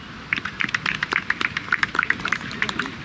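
Scattered hand clapping from a small group of spectators, a quick irregular run of claps lasting about two and a half seconds, over faint outdoor murmur; the sound fades in from silence at the start.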